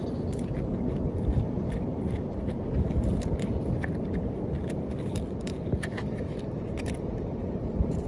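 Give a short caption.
Thin metal blade scraping and picking at the moss and crusty growth on a small turtle's shell: irregular small scratches and clicks, a few sharper ones, over a steady low background rush.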